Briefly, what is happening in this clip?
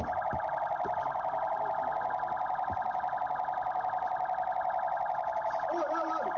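A loud, steady alarm-like buzzing tone that continues without a break.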